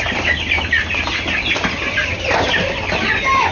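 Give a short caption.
A flock of 13-day-old broiler chicks peeping and cheeping continuously in a dense chorus. A few sharp knocks come in between as the plastic crate is set down and handled.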